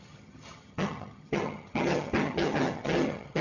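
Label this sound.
hammer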